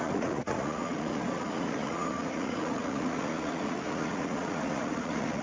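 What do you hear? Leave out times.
Backhoe loader's diesel engine running steadily under load while its hydraulic chain-saw arm cuts into a stone block.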